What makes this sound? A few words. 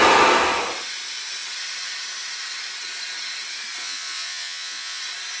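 hair dryer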